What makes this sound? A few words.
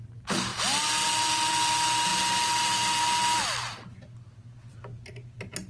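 cordless drill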